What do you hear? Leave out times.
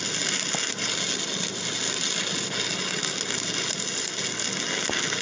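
Stick welding arc crackling steadily as a 1/8-inch 7018 electrode at about 120 amps runs a vertical-up fillet weld.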